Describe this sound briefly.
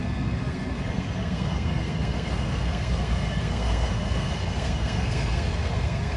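Washington Metro train pulling into an underground station: the rumble of wheels on rail grows louder as it approaches and runs along the platform.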